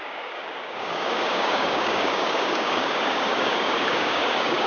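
Creek water running over a shallow riffle, a steady rushing babble that gets louder about a second in.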